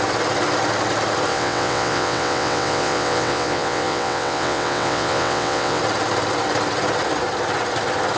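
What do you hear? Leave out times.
Motor-driven meat grinder running steadily with a hum and several steady whining tones.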